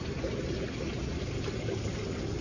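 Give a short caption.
Running water trickling and pouring steadily.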